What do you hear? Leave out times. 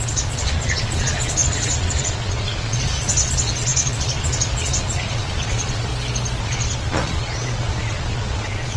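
American robin nestlings begging for food: bursts of rapid, high-pitched chittering that come and go as the adult feeds them.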